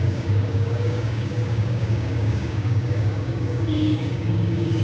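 Steady low drone of a running engine.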